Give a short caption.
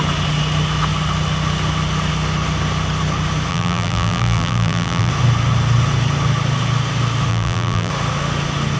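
Low, steady hum of a nearby vehicle engine idling.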